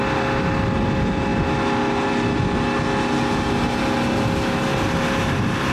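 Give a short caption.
Steady drone of a running aircraft turbine, a rough low rumble under several steady whining tones.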